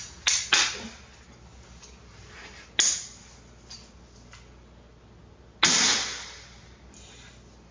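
Repeating pistol crossbow being cocked and shot: three sharp mechanical clacks in the first second, another snap at about three seconds, and the loudest snap, with a long fading ring, near six seconds.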